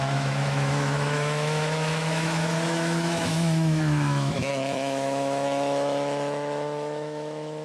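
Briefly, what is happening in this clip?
Historic rally car engine running hard on a closed night stage.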